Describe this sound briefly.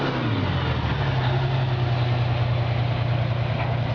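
Orion transit bus's diesel engine idling steadily at the stop.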